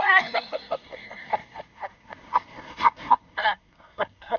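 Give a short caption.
A person's high-pitched, squeaky fits of crazy laughter in quick bursts, with short breaks in between.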